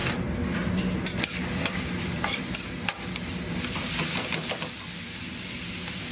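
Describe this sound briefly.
Diced onion, potato, carrot and ham sizzling as they are stir-fried in a pan, with a spatula stirring and scraping the pan.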